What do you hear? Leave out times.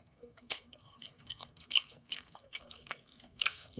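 Wet eating sounds of a seafood boil: scattered sharp clicks and smacks of chewing and of fingers peeling shrimp and handling mussel shells.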